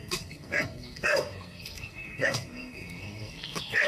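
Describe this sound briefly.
A dog barking in several short, separate barks at irregular intervals.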